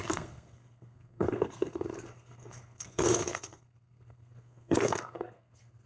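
Handling noise: a handheld phone bumping and rubbing against toys, in four short bursts about a second and a half apart, with quieter rustling between.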